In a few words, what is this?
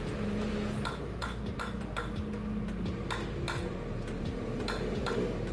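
exhaust pipe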